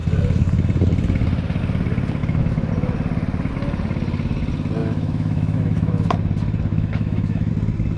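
An engine idling steadily, a low even running sound that does not change, with a single sharp click about six seconds in.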